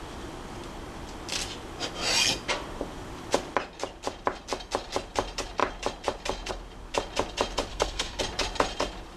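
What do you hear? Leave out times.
Nakiri knife chopping rolled shiso leaves on a plastic cutting board.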